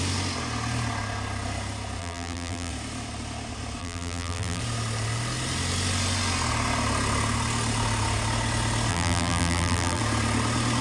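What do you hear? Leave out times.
Off-road 4x4's engine running at low revs, its pitch rising and falling with the throttle.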